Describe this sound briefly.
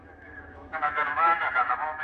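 Voices of a crowd at a bicycle race start.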